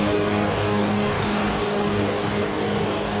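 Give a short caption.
Steady hum of a running motor.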